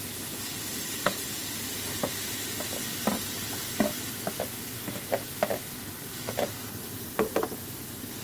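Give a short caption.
Wooden spoon scraping sliced bitter gourd off a metal plate into a wok and stirring it with shrimp, knocking against plate and pan in a string of short sharp clicks. This is heard over a steady sizzle from the pan.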